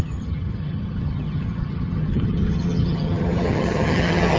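A motor vehicle engine droning, growing steadily louder as it approaches.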